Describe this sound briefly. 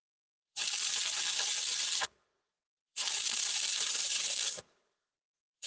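Stick (shielded metal arc) welding arc crackling on steel square tube.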